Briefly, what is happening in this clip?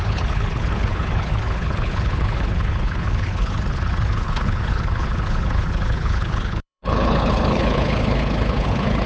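1942 Fordson Model N's 4.4-litre four-cylinder petrol/TVO engine running steadily while the tractor pulls a two-furrow trailed plough through the soil.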